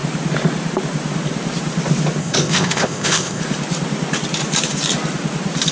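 Blister-packed fishing lures rustling and clicking as they are handled and pulled off pegboard hooks. There are a few faint ticks, then short crinkling rustles in the middle and again near the end.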